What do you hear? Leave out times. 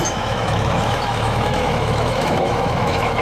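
Farm tractor's diesel engine running under load as it pulls a disc plough through dry soil, louder as it passes close.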